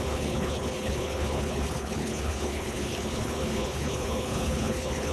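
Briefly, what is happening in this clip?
Hose water spraying and splashing through a refrigeration rack's air-cooled condenser coil, over the steady hum of the running condenser fans.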